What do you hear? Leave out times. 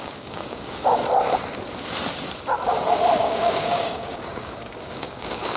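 Footsteps wading through tall dry grass, the stems swishing against clothing in repeated surges.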